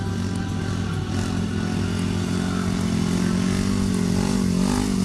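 Yamaha YFZ450 quad's single-cylinder four-stroke engine pulling a long wheelie, running at fairly steady revs with small rises and dips in pitch as the throttle is worked.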